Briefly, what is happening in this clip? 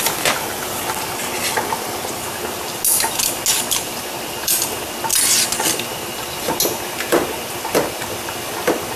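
Metal tongs and a wire-mesh noodle strainer basket clinking against a stainless steel pot insert: scattered, irregular light clicks.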